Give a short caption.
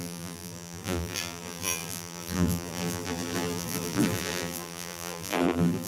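Irregular knocks, clunks and footfalls of someone climbing into a pickup truck's bed and moving about on it, shifting metal gear. A steady high chirring of night insects runs behind.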